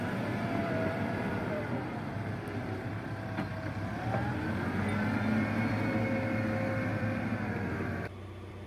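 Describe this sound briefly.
Backhoe loader's diesel engine working on a site, its pitch rising and falling.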